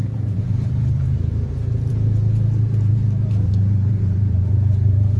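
A motor vehicle engine running steadily at low revs, a continuous low hum that grows a little louder about one and a half seconds in.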